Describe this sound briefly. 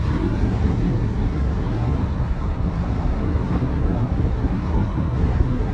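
Steady rushing wind and road noise from a car driving along a mountain road, heaviest in the low rumble.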